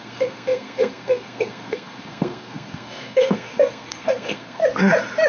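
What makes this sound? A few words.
laughter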